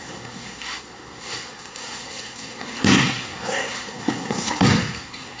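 Two loud, sharp knocks about two seconds apart, each echoing in a large hall, with a few lighter taps between them: impacts during aikido practice with wooden weapons.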